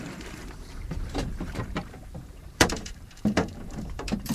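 Small boat rocking in a ground swell: a steady low rumble of wind and water, broken by a few sharp knocks and clunks on the boat about three seconds in and again near the end.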